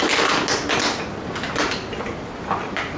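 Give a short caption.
Plastic wrapper of a protein cookie crinkling and crackling in irregular clicks as it is handled.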